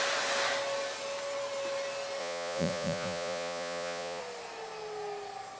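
Heat gun blowing hot air on heat-shrink tubing: a steady fan whine over a rush of air, the rush loudest in the first second. Toward the end the whine falls in pitch as the fan slows.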